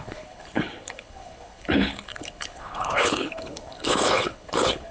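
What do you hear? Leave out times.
Close-miked mouth sounds of a person biting and chewing a sauce-glazed fish with noodles.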